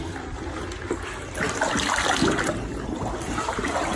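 Shallow pond water splashing and trickling as it is stirred, with a few louder splashes about two seconds in.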